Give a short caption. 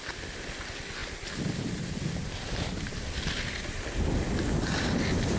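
Wind buffeting an action camera's microphone together with the skis of a ski bike scraping and hissing over an icy slope during a descent.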